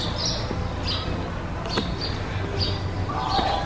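Small birds chirping in the trees: short, high calls every half second to a second, over a steady low background rumble.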